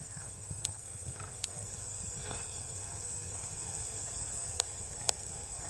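Steady high-pitched chirring of insects, such as crickets, over a low rumble, with a short noisy burst at the start and a few faint sharp clicks later on.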